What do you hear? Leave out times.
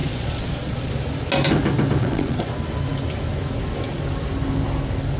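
Fish pieces frying in oil in a steel wok.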